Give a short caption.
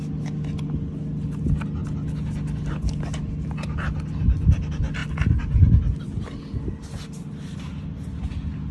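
A short-haired dog panting close by, over a steady low hum.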